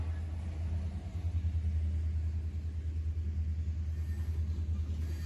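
Freight train passing at close range: a steady low rumble from the trailing SD70ACe diesel locomotive, then tank cars and boxcars rolling by on the rails.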